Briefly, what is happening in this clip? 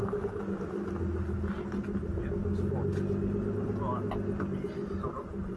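Nissan Laurel C33's RB20DET turbo straight-six running at low revs.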